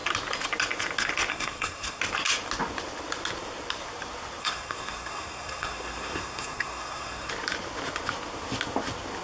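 Plastic clicks and taps of a J-hook buckle mount, its long thumbscrew and a clear action-camera housing being handled and fitted together by hand: scattered, irregular clicks, the sharpest about two seconds in.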